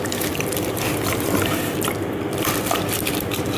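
Raw chicken breasts squished by a gloved hand through a thick yogurt marinade in a plastic tub: irregular soft wet squelches and small clicks, with one sharper click about two and a half seconds in.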